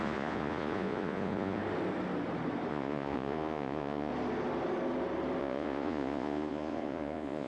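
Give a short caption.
Zillertalbahn diesel railcar running while it stands at the platform: a steady loud rumble with a faint hum that drifts slowly up and down in pitch.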